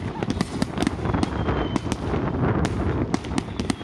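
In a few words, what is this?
fireworks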